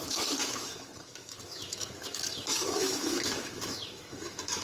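A metal spoon working through stewed meat and gravy in a cooking pot: wet sloshing and squelching of the thick liquid, with a few sharp clinks of the spoon against the pot. The meat is cooked tender enough to fall apart.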